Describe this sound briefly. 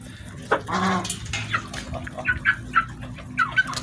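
Hens and roosters clucking.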